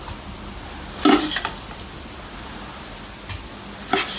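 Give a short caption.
About seven sharp clinks and taps of kitchenware, irregularly spaced over a quiet room.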